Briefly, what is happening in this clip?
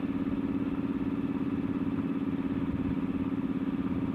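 Triumph Scrambler 1200's parallel-twin engine running steadily under way, heard from the rider's seat.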